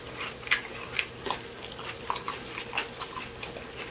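Close-up chewing of fried seafood: soft crunches and wet mouth clicks at irregular intervals, over a faint steady hum.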